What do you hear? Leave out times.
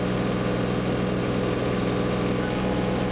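Diesel engine of a Kubota U27-4 mini excavator running steadily while it holds a concrete block on its lifting straps.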